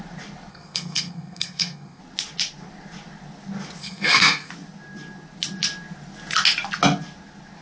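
Small splashes and sharp clicks of water and metal as an aluminium flashlight is moved about underwater in a water-filled washbasin. There are several quick pairs of clicks, one louder slosh about halfway through, and a few more clicks near the end.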